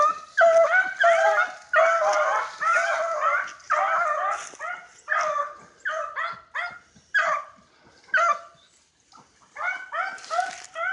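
Beagles baying over and over, drawn-out hound calls with a pitch that bends, with a short pause about nine seconds in before they start again.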